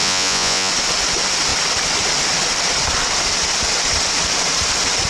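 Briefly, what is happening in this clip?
A seasonal rocky stream in flow, its water rushing steadily over small cascades and into pools.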